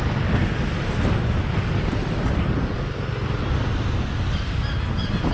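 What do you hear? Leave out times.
Wind buffeting the microphone of a moving motorbike, with the motorbike's engine and road noise running underneath.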